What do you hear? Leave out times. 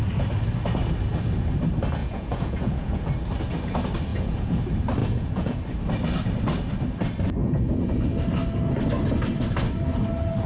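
Passenger train coaches running out of a station: a steady low rumble with irregular clicks and clacks of the wheels over the rail joints and points, heard from an open coach door.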